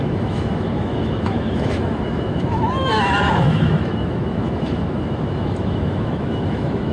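A pony whinnies once, a wavering call lasting about a second, about two and a half seconds in, over steady background noise.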